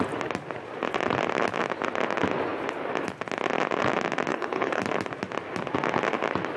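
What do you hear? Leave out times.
Aerial fireworks shells bursting in a near-continuous barrage: many sharp bangs and pops overlapping with dense crackling throughout.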